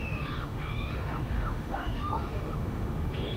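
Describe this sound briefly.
A flock of birds calling, many short honking calls overlapping all the way through, over a steady low rumble.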